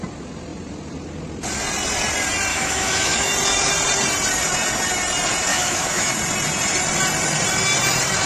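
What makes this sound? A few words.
hammer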